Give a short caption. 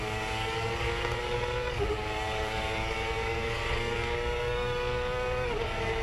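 Yamaha R6 sport bike's inline-four engine at track pace, heard from on board. The revs fall as it slows for a corner.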